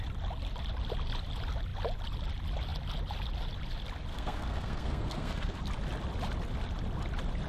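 Wind buffeting the microphone on a sailing yacht under way, a steady low rumble, over water rushing and lapping along the hull with small splashes.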